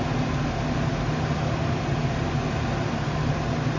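Steady low hum with a faint even hiss: background room noise, with no distinct event.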